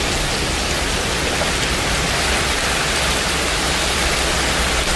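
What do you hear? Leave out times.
Steady rain sound, an even hiss that doesn't change.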